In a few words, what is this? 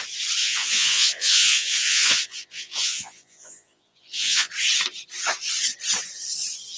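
paper rubbing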